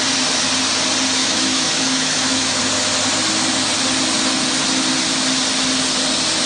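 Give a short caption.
Roll Woody parquet floor sander running steadily with its dust extraction, its grit-60 ceramic sanding discs grinding UV lacquer off the parquet: a constant motor hum under a loud, even hiss.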